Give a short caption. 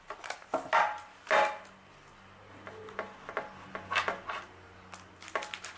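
A table knife cutting through a stack of phyllo pastry sheets on parchment paper over a foil-lined baking tray: scattered scraping and paper-and-foil rustling.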